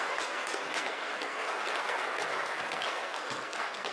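Audience applauding, dense clapping that starts to die away near the end.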